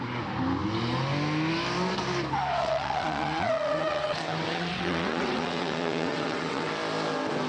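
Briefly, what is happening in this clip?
Drift cars' engines revving hard, their pitch climbing and dropping over and over as the throttle is worked through the slides, with tyres squealing.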